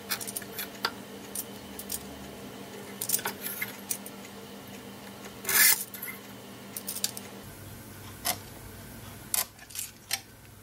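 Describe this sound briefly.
Clicks and taps of hand tools and hold-down clamps as stock is clamped to a CNC mill table, over a faint steady hum.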